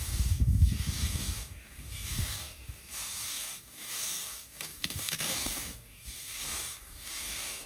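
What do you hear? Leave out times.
A young African elephant browsing on a bush, with leaves and twigs rustling and tearing as her trunk strips them.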